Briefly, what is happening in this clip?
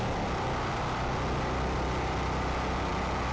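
Propeller engine of an RC model clipped-wing Cub, very loud right beside a camera on its landing gear. It runs high.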